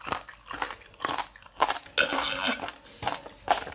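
Close-miked mouth sounds of eating rice, stew and barbecued chicken: chewing and wet clicks and smacks, irregular. A louder hissy stretch of about half a second comes a little past two seconds in.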